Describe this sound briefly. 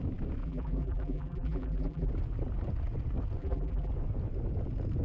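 Wind rushing over the microphone of a camera riding on a downhill mountain bike descending a dirt trail, mixed with tyres rumbling over the dirt. Scattered knocks and rattles from the bike and its suspension come through.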